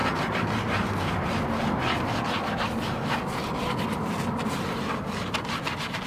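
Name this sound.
scrub brush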